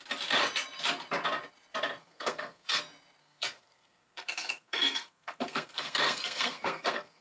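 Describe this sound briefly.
Aristocrat Arcadian 'Golden Dragon' one-armed bandit slot machine being played: repeated bursts of metallic clicking, clunking and rattling from its handle and reel mechanism, mixed with coins clattering.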